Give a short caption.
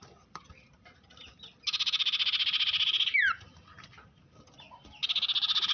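Common iora (cipoh) calling.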